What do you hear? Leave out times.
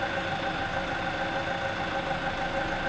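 An engine idling steadily with a constant whine over it, holding the same pitch and level throughout.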